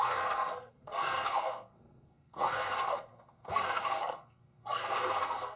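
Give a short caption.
Yacht Controller YAMAS electro-hydraulic shift actuators cycling the transmission shift cables in and out of gear.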